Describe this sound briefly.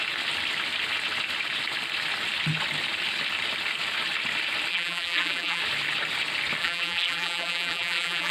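Sliced jengkol (dogfruit) cooking in a wok of sauce, sizzling and simmering with a steady hiss, with a few faint knocks. The jengkol is being cooked until soft.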